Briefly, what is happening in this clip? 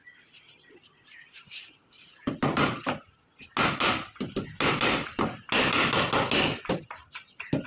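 Hammer tapping small nails into a plywood cage frame, in quick runs of taps with short pauses between them.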